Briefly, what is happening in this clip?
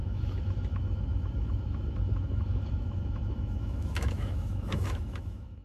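A steady low mechanical hum.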